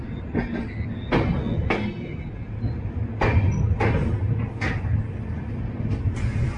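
Express train coach rolling into a station platform: a steady low rumble from the running gear, with a sharp clack from the wheels passing over rail joints and points every second or so. A brief hiss comes near the end.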